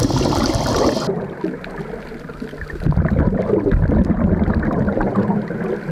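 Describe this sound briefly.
Scuba diver breathing through a regulator underwater.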